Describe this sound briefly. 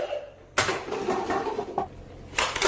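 Toy guns being worked and fired.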